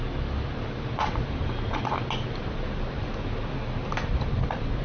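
Handling of a small cardboard product box: a few sharp taps and clicks as fingers work at its end flap, over a steady low hum.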